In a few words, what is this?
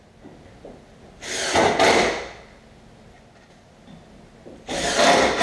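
cordless drill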